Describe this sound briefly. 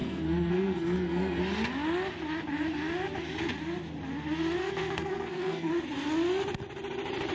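Two drift cars' engines revving up and down again and again as they slide through a wet corner in tandem.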